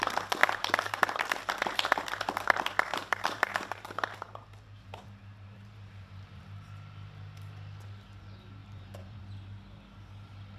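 A small group of people clapping, a dense patter of hand claps that stops about four seconds in. A steady low hum remains after it.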